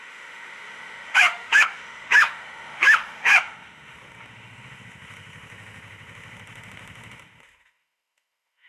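A dog barks five times in quick succession over a snowmobile engine running as it approaches. The engine cuts off about seven and a half seconds in.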